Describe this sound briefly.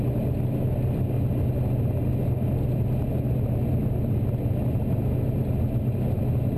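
Class 14 diesel-hydraulic locomotive's Paxman Ventura V6 diesel engine running steadily as the locomotive travels along the line, heard loud from inside its cab. The deep engine sound holds at an even pitch and level throughout.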